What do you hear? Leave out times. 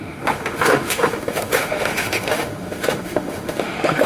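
Handling noise of unboxing: irregular rustles, scrapes and light clicks as cardboard packaging, a plastic power adapter and its cable are moved about on a table, coming in clusters with short pauses.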